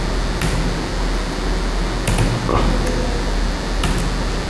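A few scattered computer keyboard keystrokes, single sharp clicks spaced a second or so apart, over a faint steady low hum.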